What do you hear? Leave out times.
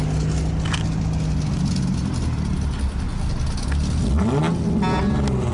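Engine and road noise heard from inside a slowly moving car, a steady low hum.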